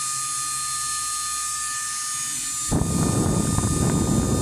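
Small 12 V DC motor air blower running, with a steady whine and hiss. About two and a half seconds in, a loud rush of air noise sets in and carries on.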